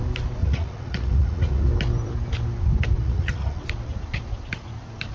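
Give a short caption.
Paintbrush dabbing on a stretched canvas.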